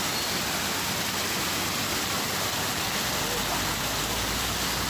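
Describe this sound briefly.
Several vertical fountain jets splashing back into a shallow pool, a steady even rush of falling water.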